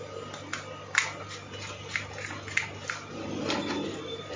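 Small screwdriver working screws into a plastic dome CCTV camera during reassembly: a run of light, sharp clicks and scrapes, then a brief rubbing of parts being handled about three and a half seconds in, over a steady low hum.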